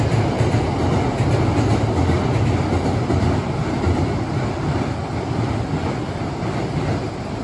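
Hankyu 1000 series eight-car electric train running over a steel girder railway bridge with a loud, low rumble. The rumble fades from about halfway through as the last cars pass and the train moves away.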